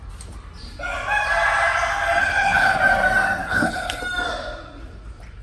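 A rooster crowing once: a single long pitched crow that starts about half a second in and lasts about four seconds.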